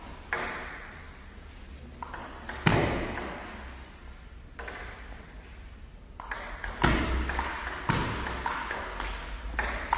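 Table tennis ball striking the paddles and the table: sharp clicks at uneven intervals, each ringing briefly in a large gym hall.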